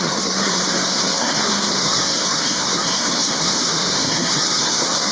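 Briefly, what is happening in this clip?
Steady, unbroken rain noise, an even wash of sound with no separate drops or other events standing out.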